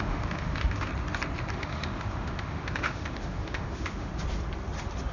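HO-scale brass model of a JNR EF58 electric locomotive, Tenshodo-made with TA gear and a Copal motor, running on track with scattered light clicks from the wheels over the rails above a steady low rumble.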